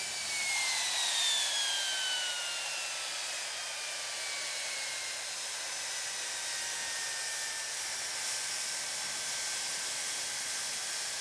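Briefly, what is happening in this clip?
Rolls-Royce Spey turbofans of a Hawker Siddeley Nimrod on a ground engine run, over a steady rushing roar.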